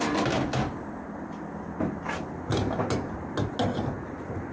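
A quick cluster of sharp knocks and clatters, then about half a dozen more single knocks spread over the next two seconds, like hard objects being handled and set down.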